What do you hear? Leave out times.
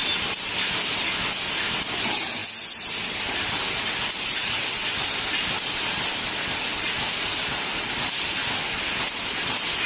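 Automatic wire mesh welding machine running: a steady, loud hiss with no clear rhythm.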